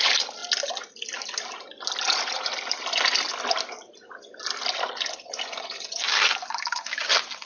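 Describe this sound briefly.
Caustic soda (lye) solution being poured into a bucket of used cooking oil, splashing into the oil in uneven surges with a few brief breaks. This is the lye going into the oil for homemade bar soap.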